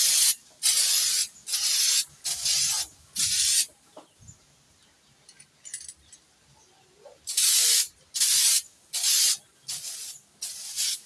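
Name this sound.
spray can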